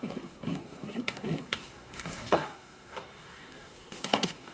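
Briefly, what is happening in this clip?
Irregular clicks and knocks of a hand screwdriver driving screws through a plastic alarm keypad back plate on a wall.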